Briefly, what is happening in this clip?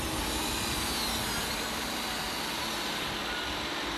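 Huina radio-controlled toy excavator working, its electric motors whining in stretches, the pitch shifting as the boom, bucket and tracks move under load in wet sand.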